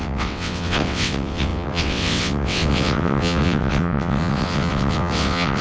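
Rustling and scattered light clicks and snaps of bottle gourd vines being handled, their growing tips pinched off, over a steady low rumble.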